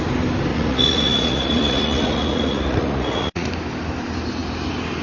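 Steady rumble and road noise of a moving vehicle, with a thin high squeal for about two seconds. The sound drops out for an instant a little past halfway.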